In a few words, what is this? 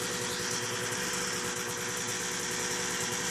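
snowmobile engine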